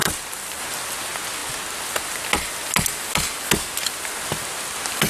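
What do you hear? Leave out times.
A billhook chopping into a thin wooden stick: about twenty sharp, separate strikes, some single and some in quick runs of two to four, over a steady hiss.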